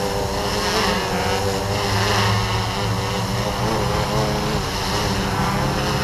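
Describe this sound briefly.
Hoverthings Flip Sport quadcopter's brushless motors and propellers buzzing, the pitch wavering up and down throughout as the quad is flown through quick directional changes.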